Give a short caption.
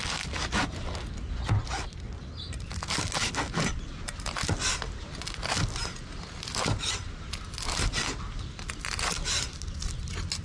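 Cleaver chopping fried pork belly on a thick wooden chopping block.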